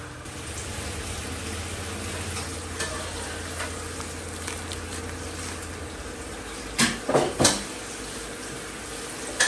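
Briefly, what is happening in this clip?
Stir-frying in a wok: a steady frying hiss.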